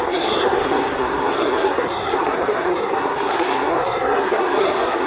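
Short high bird chirps, each dropping quickly in pitch, about five of them at uneven intervals, over a steady background hiss and low hum.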